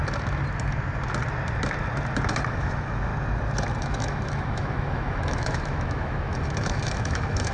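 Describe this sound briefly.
Overturned SUV being rolled off its roof onto its side.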